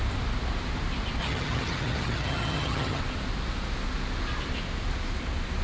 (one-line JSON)
{"title": "National Museum Of Natural Science, Taiwan - Botanical garden", "date": "2017-03-22 14:08:00", "description": "walking in the Botanical garden, Traffic sound", "latitude": "24.16", "longitude": "120.67", "altitude": "97", "timezone": "Asia/Taipei"}